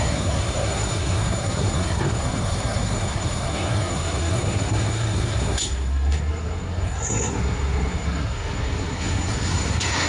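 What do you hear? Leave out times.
Gas pump dispensing gasoline through the nozzle into a car's fuel tank: a steady rushing hum with a low rumble, broken by a few light knocks.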